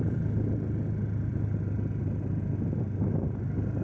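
Motorcycle riding along a bumpy dirt track: a steady engine hum with a constant low rumble of road and wind noise.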